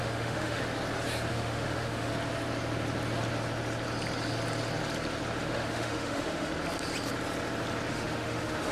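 Canal tour boat's engine running steadily at cruising speed, a constant low hum.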